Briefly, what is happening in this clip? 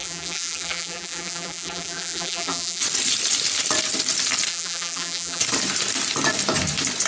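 A tempering of curry leaves, mustard seeds, urad dal and onion vadagam sizzling in hot oil in a steel kadai. A metal slotted spoon stirs it, scraping and tapping against the pan many times.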